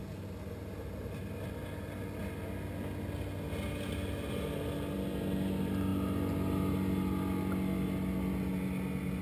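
A motorboat engine droning steadily as it passes, growing louder to a peak about seven seconds in, then easing slightly.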